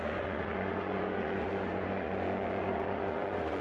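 An engine running steadily at an even pitch, over a haze of noise.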